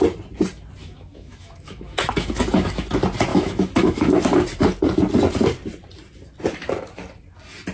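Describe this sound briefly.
Close-up eating sounds: chewing and mouth noises from eating sauced chicken wings.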